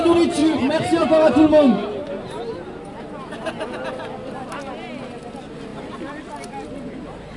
La Chapelle, Paris, France - hymne des sans papiers et des réfugiés
demonstration & talks following the intervention of the police against the migrants rue Pajol.
9 June 2015